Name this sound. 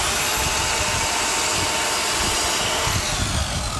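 mitre saw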